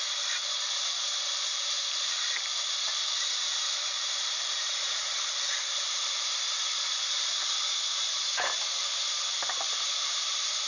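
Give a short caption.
Sawmill band saw ripping a timber plank lengthwise: a loud, steady, high sawing hiss.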